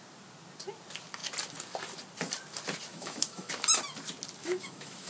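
Plastic tarp crinkling and rustling under a wolfdog's paws and a person's feet, with scattered clicks. About three and a half seconds in comes one short rising squeak, the loudest sound.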